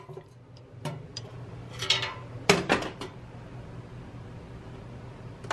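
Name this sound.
fries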